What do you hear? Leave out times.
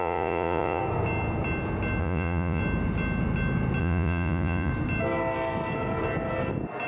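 A CSX freight locomotive's air horn blowing three blasts as it approaches a grade crossing.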